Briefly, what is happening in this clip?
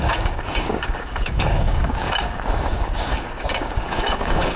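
Raleigh Ascent mountain bike clicking and rattling as it rides over a rutted, sandy dirt road.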